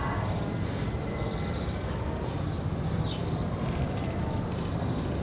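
Steady rural outdoor ambience with faint, scattered bird chirps.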